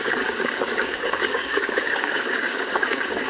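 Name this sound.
trickling water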